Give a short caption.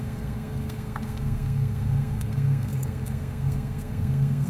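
Steady low rumble with a faint constant hum, over which come a few small, light metallic clicks from the miniature pistol model's slide release lever being pushed down and springing back up.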